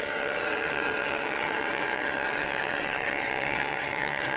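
3rd Rail O-gauge model train, FP7 diesel units and passenger cars, rolling past on three-rail track: a steady whirr of motors and gearing with light clicking from the wheels on the rails.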